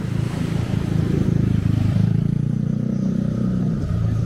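Street traffic: a motor vehicle's engine passing close by, loudest about two seconds in, over a steady low traffic hum.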